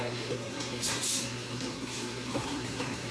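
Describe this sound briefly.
Scattered taps, clicks and rustles of a toy box and its packaging being handled and opened, over a steady low hum.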